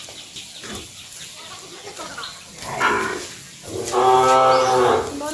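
A cow mooing: one long, steady, low moo a little over three and a half seconds in, with a shorter, breathier sound just before it.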